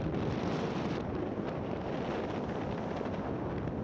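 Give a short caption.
Wind rushing over the microphone of a skier-carried 360 camera during a downhill ski run, mixed with the hiss of skis sliding on snow.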